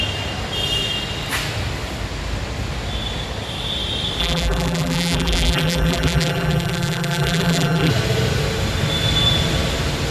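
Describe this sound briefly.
Steady low mechanical rumble.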